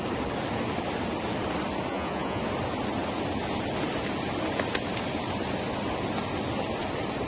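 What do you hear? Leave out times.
River rapids rushing over rocks: a steady, unbroken rush of whitewater.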